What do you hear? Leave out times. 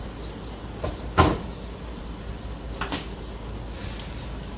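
Kitchen sounds: a low steady hiss with scattered sharp clicks and knocks at irregular intervals.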